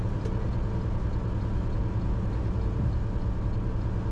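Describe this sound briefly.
Steady road and engine noise of a vehicle driving at highway speed, a constant low rumble with a faint even hum on top.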